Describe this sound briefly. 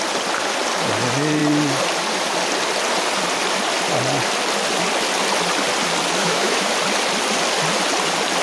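Shallow mountain river rushing over stones and riffles: a steady, even rush of water.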